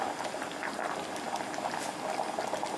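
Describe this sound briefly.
Thick gochujang tteokbokki sauce boiling in a shallow pan, a steady bubbling with many small pops.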